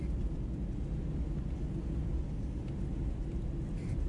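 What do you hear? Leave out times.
Cabin noise inside an Airbus A320 on the ground: a steady low rumble from the engines and air system.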